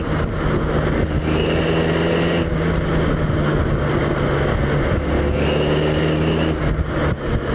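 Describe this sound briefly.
Renault Mégane RS 265 Cup's turbocharged 2.0-litre four-cylinder exhaust heard close to the tailpipe as the car drives. The engine note climbs under acceleration and drops sharply at each gear change or lift-off, several times, with stretches of gently rising and falling revs between.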